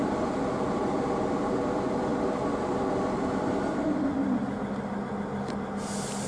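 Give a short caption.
Class 159 diesel multiple unit's underfloor Cummins diesel engines idling steadily.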